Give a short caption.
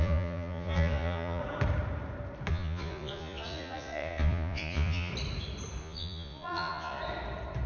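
Basketball game on a hardwood gym floor: the ball bouncing and players' footsteps, with scattered calls and shouts from the players, echoing in the large hall.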